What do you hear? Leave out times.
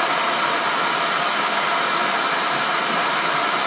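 Electric heat gun, set to 180, blowing hot air steadily with a faint whine from its fan, heating the sides of an iPhone.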